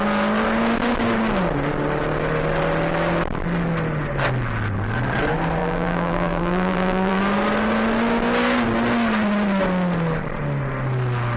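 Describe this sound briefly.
Race car engine heard from inside the cabin, very loud.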